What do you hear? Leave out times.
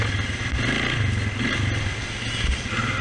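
2004 Polaris Sportsman 500 H.O. ATV's single-cylinder engine running, its revs rising and falling again and again.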